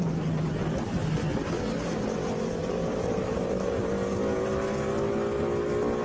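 Motorcycle engine running under way as the bike is ridden, its pitch rising slowly from about two seconds in.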